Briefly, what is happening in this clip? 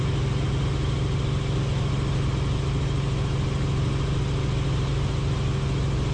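Helicopter in steady flight: a loud, unchanging drone of engine and rotors with a constant low hum.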